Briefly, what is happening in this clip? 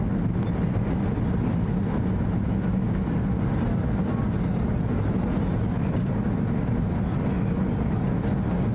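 Steady cabin noise of an Airbus A330 on approach: an even, low rumble of engines and rushing air, heard inside the cabin, with no change in level.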